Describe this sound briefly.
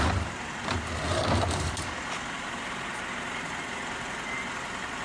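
Garbage truck working a trash cart.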